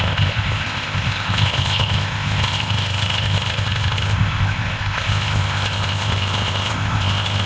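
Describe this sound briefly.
Tractor diesel engines running steadily as the tractors drag rear leveling blades through loose sand.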